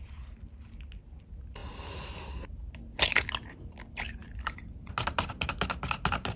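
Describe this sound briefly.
An egg cracked open by hand.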